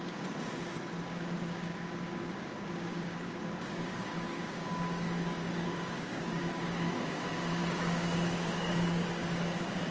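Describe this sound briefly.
Toronto subway train pulling out of the station.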